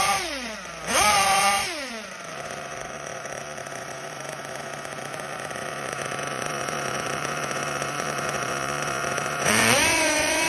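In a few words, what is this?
nitro RC engine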